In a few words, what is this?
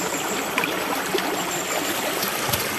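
stream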